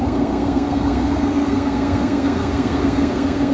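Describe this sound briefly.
JCB tracked excavator's diesel engine running under load as the machine digs and swings, with a steady droning hum over a rumbling clatter.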